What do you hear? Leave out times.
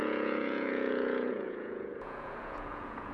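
A 2012 Ford Mustang GT's 5.0 Coyote V8, running catless through long-tube headers, an off-road X-pipe and a Borla ATAK axle-back, driving past.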